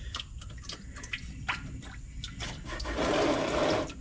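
Oil filter being unscrewed by hand, with small scattered clicks and knocks. About three seconds in comes a splash of about a second as the filter comes free and motor oil pours out into the drain pan.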